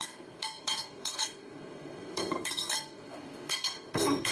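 Metal fork clinking and scraping against a ceramic plate as cheese cubes are pushed off into a pot: a scattered string of sharp clinks, with a cluster near the end.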